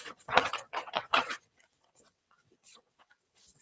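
A handful of short rustles from paper sheets being handled, in the first second and a half, followed by near silence.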